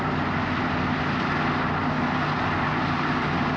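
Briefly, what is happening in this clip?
Claas combine harvester running as it cuts rapeseed: a steady engine and machinery drone with a low hum, growing gradually louder as the machine comes closer.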